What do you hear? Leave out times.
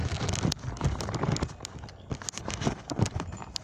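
Puppies suckling from their mother dog: irregular wet clicks and smacks.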